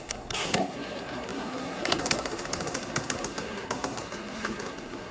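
Chalk tapping and scraping on a blackboard in irregular quick clicks, with a dense run of taps about two seconds in.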